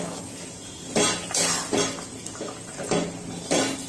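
Metal spatula scraping and knocking against a metal kadai, about five strokes, as chicken in a thick wet marinade is stirred over high flame.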